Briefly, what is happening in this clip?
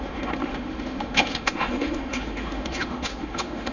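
Thin plastic film wrapper of a cheese stick being handled and peeled: scattered small crinkles and clicks at an uneven pace.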